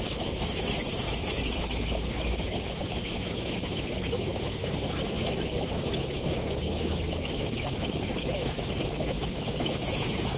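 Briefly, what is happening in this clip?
Water trickling steadily along a small ditch, an even high hiss with no breaks.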